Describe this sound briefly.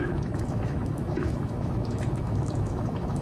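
Thick beef tomato sauce bubbling in an electric pot heated to 350°F: a steady bubbling with many small pops.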